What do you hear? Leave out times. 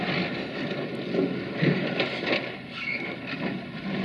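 CASE CX330 excavator demolishing a brick-and-concrete wall.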